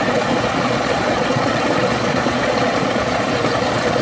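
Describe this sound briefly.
Small mountain brook running and splashing over mossy rocks in little cascades, a steady rush of water.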